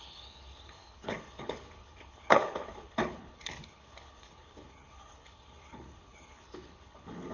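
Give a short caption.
A few scattered knocks and clacks.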